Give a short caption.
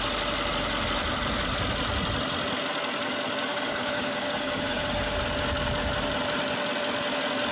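Mercedes-Benz W221's twin-turbo V6 idling steadily, heard close over the open engine bay, with a thin, steady high whine above the engine note.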